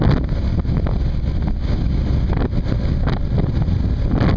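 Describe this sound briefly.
Heavy wind buffeting on the microphone of a camera riding on a moving motorcycle, with the bike's engine running underneath. It is a continuous rough rumble with frequent short gusts.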